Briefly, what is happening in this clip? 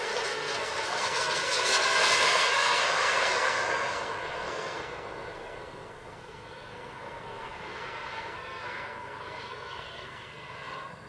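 Four Wren Super Sport micro gas turbine engines of a giant radio-controlled Vickers VC10 model in flight.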